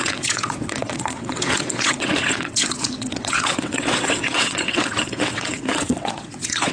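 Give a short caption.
Close-miked chewing and crunching of crispy, heavily breaded spicy fried chicken: dense crackly bites and chews.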